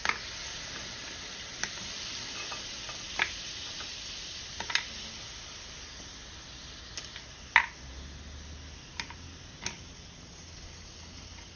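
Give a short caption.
Frozen shrimp, scallops and calamari sizzling as they are laid on the hot nonstick plate of a Dash Mini Griddle: ice and water flashing to steam give a steady high hiss that eases a little as it goes. Scattered light clicks and taps sound as the pieces are set down.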